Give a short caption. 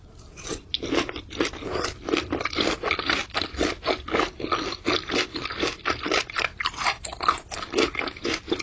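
Close-miked chewing of raw seafood.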